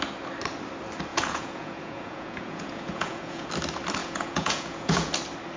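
Computer keyboard being typed on: scattered, irregular keystrokes, with a quick run of several about four seconds in.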